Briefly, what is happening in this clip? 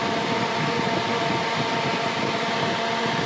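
Steady whirring noise of a room fan running, with a faint constant hum.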